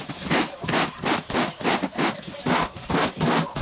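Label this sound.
broom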